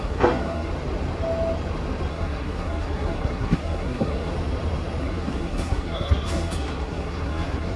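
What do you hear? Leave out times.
Hong Kong Tramways VVVF tram running with a steady low rumble, broken by a few sharp knocks.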